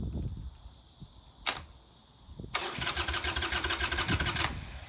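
Harley-Davidson Sportster V-twin turning over on its electric starter for about two seconds with a steady whine and rapid pulsing, then stopping without the engine firing: the bike is suspected of having no spark. A sharp click comes about a second before the cranking.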